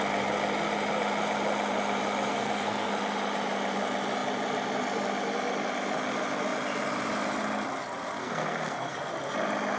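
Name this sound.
RC tank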